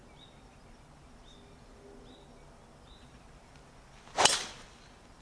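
A golf driver striking a teed-up ball, a single sharp crack about four seconds in. Before it there are a few faint, short high chirps.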